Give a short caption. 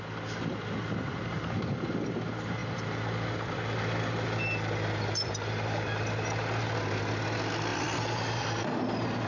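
Small dump trucks' diesel engines running steadily while their beds are raised to tip soil.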